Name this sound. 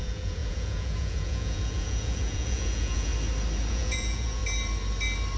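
locomotive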